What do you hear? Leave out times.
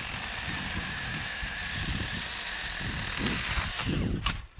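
Cordless pruning chainsaw (Milwaukee M12 Hatchet) cutting dry jack pine.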